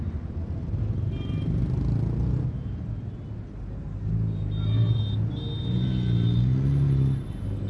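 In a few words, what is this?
traffic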